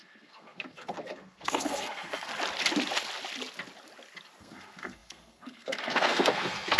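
Water slapping and splashing against the hull of a small aluminium boat, in two noisy spells: one starting about one and a half seconds in, and a louder one near the end.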